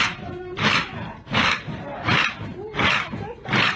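A large column of marchers' feet stamping on a road in unison, a short noisy crunch about every 0.7 s in a steady cadence, with a faint murmur of voices between the stamps.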